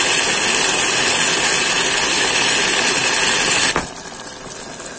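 Pigeon curry simmering in a steel pot: a steady hiss of bubbling and sizzling as the added water cooks down. It cuts off abruptly about four seconds in, leaving only a faint quieter simmer.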